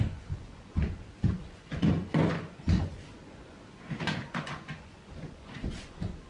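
A small child's footsteps and stomping on a hard floor: a string of irregular thumps and knocks, loudest about one and a half to two and a half seconds in.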